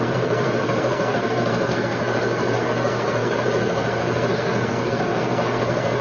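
Usha Janome electric sewing machine running at a steady speed while stitching fabric. It starts just after the beginning and stops near the end.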